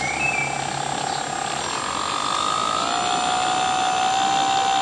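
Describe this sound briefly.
Whine of the hydraulic pump of a radio-controlled Menzi Muck walking excavator model as the arm and bucket move.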